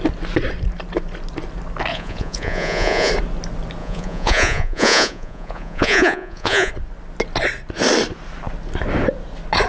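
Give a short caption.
Close-up mouth sounds of a person eating wide noodles in broth: wet chewing and smacking clicks, broken by several long slurps as noodles are sucked in.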